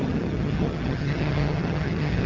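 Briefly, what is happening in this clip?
Wind noise on the microphone and road noise from a two-wheeler riding through city traffic, a steady rushing with the engine and the surrounding traffic underneath.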